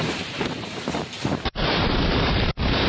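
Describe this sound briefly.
Storm-force wind gusting and rushing over the microphone.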